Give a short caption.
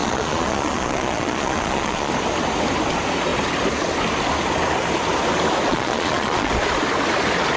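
Water of a small rocky forest stream rushing over a cascade of boulders in a steady rush.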